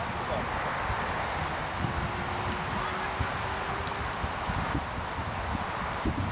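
Wind buffeting the camera microphone outdoors: a steady low rumble and flutter. A faint thin hum runs through the middle.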